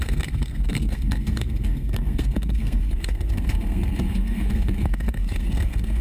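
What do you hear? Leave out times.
SEAT Ibiza rally car's engine running hard, its pitch rising and falling as the car is driven flat out on dirt, heard from inside the cabin as a loud, heavy rumble with constant knocks and rattles.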